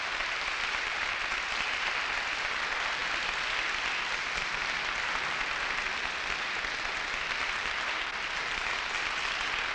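A concert audience applauding: dense, steady clapping from many hands.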